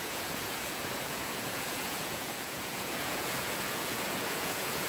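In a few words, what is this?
creek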